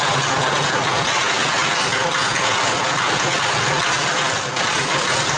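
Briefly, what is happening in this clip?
Motor-driven sugarcane machine running steadily, its rollers scraping and grinding the cane stalks being fed through it over a constant motor hum.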